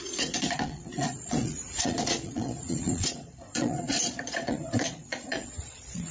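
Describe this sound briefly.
Hand tools and metal parts of a Yamaha 40 hp outboard motor knocking and clanking during its teardown, in irregular sharp knocks and clatters.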